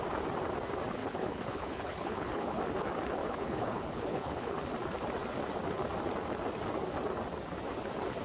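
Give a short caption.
A Sea Ray 21 motorboat underway at speed: a steady rush of wind on the microphone mixed with the boat's engine and water along the hull.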